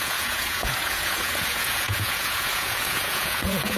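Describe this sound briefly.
Dry sand and clay being dug and scraped away with a stick and by hand, over a steady hiss, with a few sharp knocks as the stick strikes the bank.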